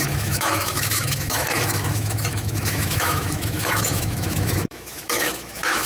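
A spoon stirring chopped vegetables in a pressure cooker pot, scraping and clinking irregularly against the pot's sides, with a sizzle of cooking underneath. A steady low hum runs beneath and cuts off suddenly near the end.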